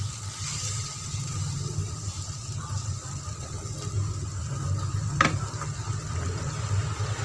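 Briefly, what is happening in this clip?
Spicy tomato-chilli sauce bubbling and simmering in a coated frying pan, stirred with a spatula that clicks against the pan a few times. A steady low hum runs under it.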